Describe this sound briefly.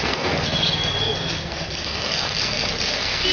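Busy street sound: overlapping background voices and vehicle noise.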